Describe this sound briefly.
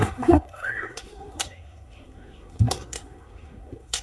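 A cat scrabbling and pawing: irregular sharp clicks, taps and scratches of claws.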